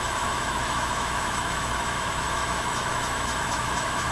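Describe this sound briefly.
Steady faint hum and hiss of room tone.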